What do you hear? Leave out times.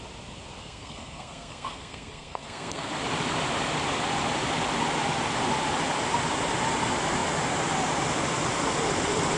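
A shallow stream rushing over stones, a steady hiss of flowing water.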